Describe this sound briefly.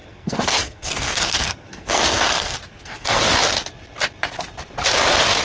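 Scalpel blade drawn through dense closed-cell foam in about five separate cutting strokes, each a short rasping scrape with brief pauses between passes.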